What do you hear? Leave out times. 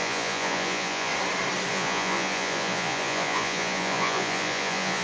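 Steady running noise inside a Sanriku Railway diesel railcar on the move: a constant low drone under the wheel-on-rail noise, with a few faint clicks.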